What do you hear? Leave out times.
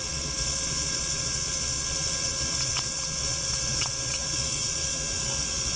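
An ultrasonic cleaning tank running with a small pump circulating its water: a steady mechanical hum with a high hiss.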